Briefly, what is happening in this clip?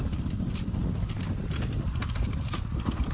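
Enduro dirt bike engine running at low revs while the bike creeps downhill over rough grass. A steady low rumble.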